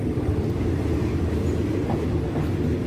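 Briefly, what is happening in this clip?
Passenger train rolling slowly along a station platform, heard from an open carriage window: a steady rumble of wheels on the track.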